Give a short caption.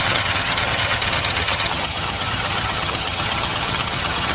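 1958 IMZ M-72M's 750 cc side-valve flat-twin engine being kick-started after 18 years idle.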